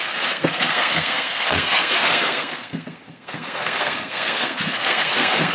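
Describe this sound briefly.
Plastic air-cushion packing pillows rustling and crinkling loudly as hands dig through them in a cardboard shipping box.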